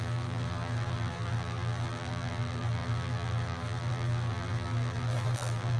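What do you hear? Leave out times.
Grizzly G0704 milling machine's spindle running steadily with a constant hum.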